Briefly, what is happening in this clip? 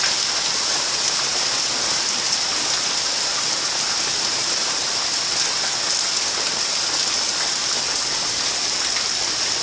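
Heavy thunderstorm rain falling steadily: an even hiss with an occasional sharper tick of a drop.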